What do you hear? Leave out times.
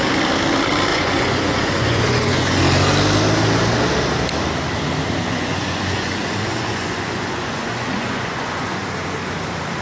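Porsche sports cars and other vehicles driving past one after another through hairpin bends.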